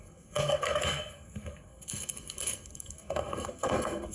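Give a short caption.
Small plastic trimmer attachments handled in the hands: three short bursts of clicks and knocks with light rustling.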